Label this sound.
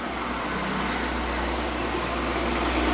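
truck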